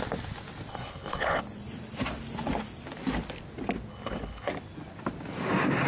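Steady high buzz of insects with one sharp click about a second in; the buzz cuts off abruptly about two and a half seconds in. Then come scattered footsteps and knocks on wooden dock boards, and a swell of rushing noise near the end.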